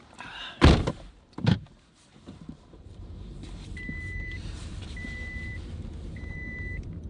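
A car door shuts with a thud about half a second in, followed by a second, lighter thump. The engine starts about two and a half seconds in and idles with a low rumble, and the seat belt warning chime then beeps a steady high tone over and over, each beep about half a second long and a little over a second apart, signalling that the driver's belt is unfastened.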